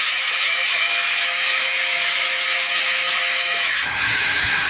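Small electric hydraulic oil pump of a 1:14 Huina RC excavator running steadily with a high whirring hiss while the boom and bucket are worked by hydraulics; the tone changes about four seconds in.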